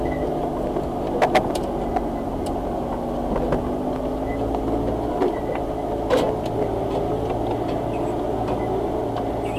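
Suzuki Jimny 4x4's engine running steadily as it crawls along a rough forest dirt track. A few sharp knocks and rattles come through now and then.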